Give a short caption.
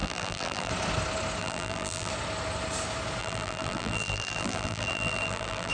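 A medium-duty diesel grapple truck runs and moves across the yard.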